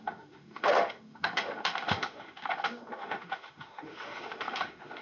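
Plastic clicks, clacks and knocks from a yellow CAT toy dump truck being handled and pushed by hand, with one louder knock about a second in and a busy run of clacks after it.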